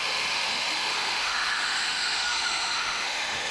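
DEWALT DCS371 20-volt cordless band saw running and cutting through a metal pipe, a steady high-pitched whine and rasp of the blade in the metal. It eases off a little near the end.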